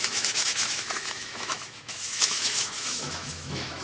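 Wad of old phone-book paper rubbed rapidly back and forth over a shellacked collagraph plate, wiping surface ink away during intaglio inking: a fast, dry, scratchy rubbing that eases off in the second half.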